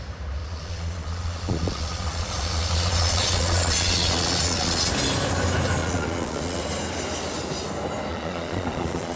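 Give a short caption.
Amtrak diesel-hauled passenger train passing close by.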